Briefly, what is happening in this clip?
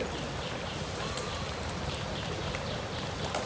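Light rain.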